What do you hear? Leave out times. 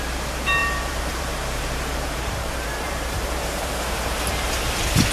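Wind chimes ringing: scattered single notes at many different pitches, struck at irregular moments.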